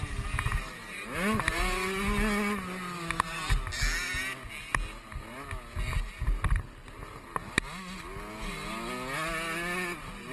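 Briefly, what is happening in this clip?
KTM 65 two-stroke motocross engine revving hard and dropping off, over and over, as the rider works the throttle and gears.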